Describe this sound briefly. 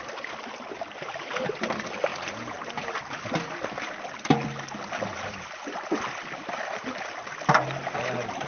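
Pond water splashing and trickling as a net packed with live fish is drawn in, the fish thrashing at the surface, with louder splashes every now and then.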